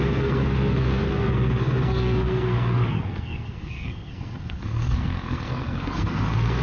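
Tractor engine running steadily in the distance, a low hum that fades for a second or two around the middle before coming back. A few short high chirps sound during the quieter stretch.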